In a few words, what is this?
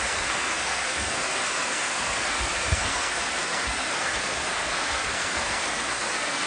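waterfall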